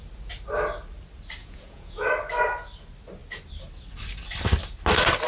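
Mostly quiet, with three faint short pitched calls in the background in the first half. Near the end comes the crinkle and rustle of a thin plastic bag being handled.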